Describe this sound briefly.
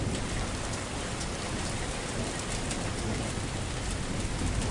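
Steady rain falling.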